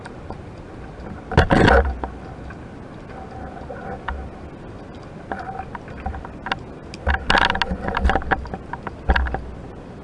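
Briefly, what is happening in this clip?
Irregular underwater knocks, scrapes and clicks, heard through the camera housing, as a spearfisher's gloved hand and speargun bump and rub against rock while probing a crevice. They come in bunches.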